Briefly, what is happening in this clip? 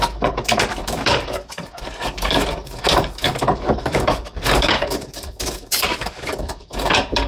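Knocking, clattering and rustling as old electrical cables are pulled from the wall framing and the wooden cross member is worked loose.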